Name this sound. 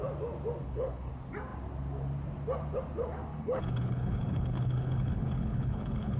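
dog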